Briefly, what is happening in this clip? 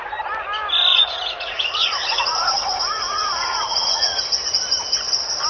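Many small birds chirping and singing over one another.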